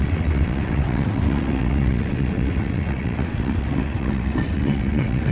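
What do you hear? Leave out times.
Union Pacific freight train rolling past: the steady rumble and clickety-clack of freight-car wheels on the rails.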